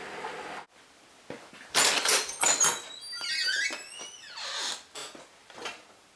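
A steady workshop hum that cuts off abruptly about half a second in. Then a run of sharp clanks and knocks, with glass clinking, as an annealer full of blown glass vessels is opened and the vessels are handled, followed by lighter scattered knocks.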